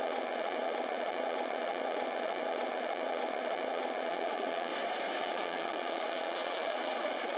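O scale F59PHI model locomotive's onboard sound system playing a steady diesel engine sound through its small speaker, thin with no deep bass.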